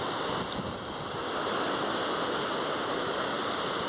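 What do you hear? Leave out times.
Ocean surf washing onto a beach, a steady rush of water.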